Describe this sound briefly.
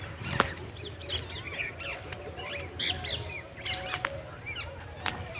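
Birds chirping and calling.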